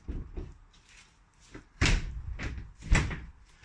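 A soft knock, then about two seconds in a longer rushing slide that ends in a loud slam just after three seconds, as a door on an Invacar invalid carriage is pulled along and shut.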